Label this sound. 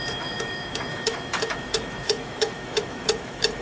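mantel clock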